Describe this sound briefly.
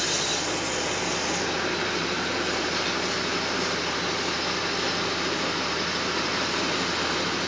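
Steady loud machine noise of a cylinder boring machine cutting the bore of a Massey tractor engine block.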